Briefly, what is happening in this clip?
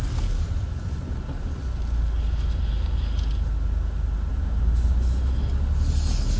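Car engine running with a steady low road rumble as the car drives slowly.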